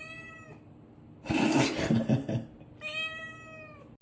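Siamese cat meowing twice, two long drawn-out meows about three seconds apart, with a louder noisy sound lasting about a second between them.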